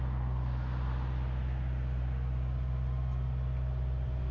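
Kubota KX057-5 compact excavator's four-cylinder diesel engine running steadily at a constant speed while the machine moves across the ground on its tracks.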